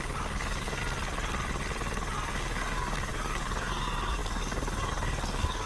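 Helicopter in flight, heard close beneath the fuselage: steady, loud rotor and engine noise.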